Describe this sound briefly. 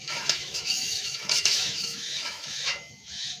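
Flat steel spatula stirring sugar syrup in a steel pot, scraping across the metal bottom with small clinks and knocks. The sugar is being dissolved in the water to make the syrup (chashni).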